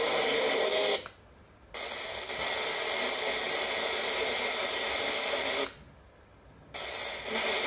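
Retekess TR102 pocket receiver on AM medium wave, its speaker giving hiss and static with weak station signals underneath. It goes silent twice, for under a second each time, as it is tuned up one channel step and then another.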